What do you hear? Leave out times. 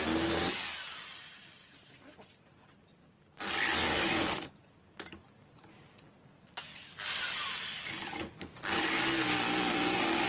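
Electric jigsaw cutting a hardwood cleaver-handle blank. It runs in about seven bursts with short pauses between them.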